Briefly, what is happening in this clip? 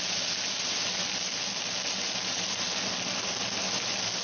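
Ribeye steak frying in melted butter in a hot cast iron skillet, sizzling steadily as it is basted.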